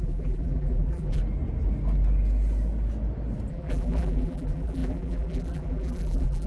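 Vehicle interior noise while driving: a steady low engine and road-tyre rumble, swelling slightly about two and a half seconds in.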